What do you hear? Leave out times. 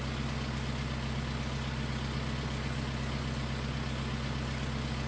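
Tractor engine idling steadily, an even low drone with no change in speed.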